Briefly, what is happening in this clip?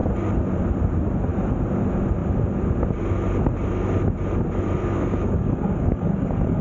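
Wind rushing over the microphone with a vehicle's engine running at a steady speed underneath, as on the open road.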